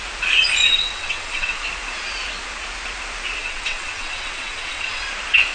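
Wild birds giving a few brief chirps about half a second in, over a steady faint outdoor background, with one sharp tap near the end.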